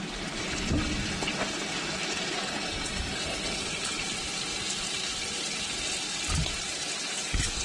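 Bacon frying in a pan: a steady sizzling, crackling hiss with a few soft knocks.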